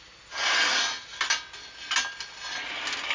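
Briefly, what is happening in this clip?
Steel square tubing and angle iron being handled and set down on angle-iron rails: a few short scraping slides of metal on metal and scattered sharp clanks and clicks.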